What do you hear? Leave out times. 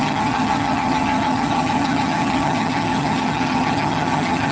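6th-gen Chevrolet Camaro engine starting.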